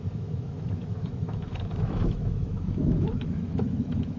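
Truck engine and cab rumbling at low speed, with mesquite branches scraping and snapping against the truck's body several times from about one and a half seconds in.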